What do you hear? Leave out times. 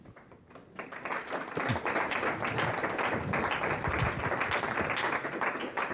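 Audience applauding.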